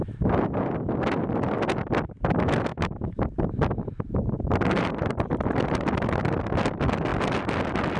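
Wind buffeting the microphone in strong gusts, building about half a second in and dropping away briefly near the end.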